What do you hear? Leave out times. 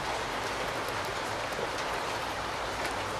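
Steady rain falling, an even, unbroken hiss of many drops with no change in strength.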